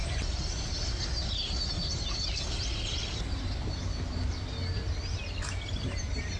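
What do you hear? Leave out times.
Birds chirping and calling faintly over a low steady rumble.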